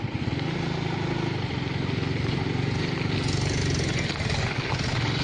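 Suzuki scooter's single-cylinder engine running and getting louder as it pulls away, with wind noise building on the microphone about three and a half seconds in.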